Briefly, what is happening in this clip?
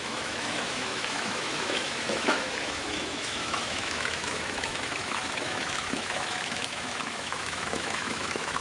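Garden pond fountain and small rock waterfall splashing steadily into the pond, falling water pattering on the surface.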